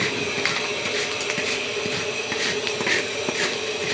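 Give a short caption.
Wooden paddle stirring corn kernels and sugar in a steel kettle corn kettle: scattered light clicks and scrapes over a steady rushing hum.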